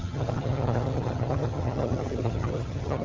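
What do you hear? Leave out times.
Large motor yacht's engines droning low as it runs past at speed, over the rush of its churning wake.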